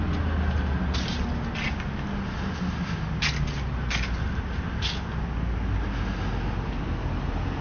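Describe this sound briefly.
Low, steady rumble of a road vehicle's engine.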